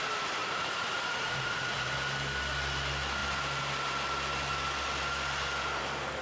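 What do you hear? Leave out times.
Steady loud hiss of the show's fire and steam jets, with a faint held high tone that slowly sinks.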